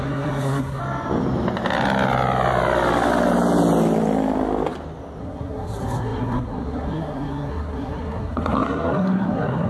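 Semi-truck tractor's diesel engine and tyres passing close by: the sound builds, its pitch lines sweep up and down as it goes past, and it drops off suddenly about four and a half seconds in. A quieter, steadier engine sound follows.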